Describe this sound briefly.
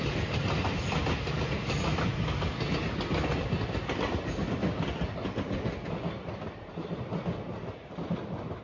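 Marine Liner rapid electric train with 223-series cars passing close by, wheels clacking over rail joints over a steady rumble.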